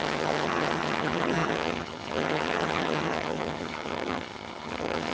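Sea water splashing and rushing as a pod of dolphins races through the surface. The sound swells and eases several times, dipping a little past one and a half seconds in and again near the end.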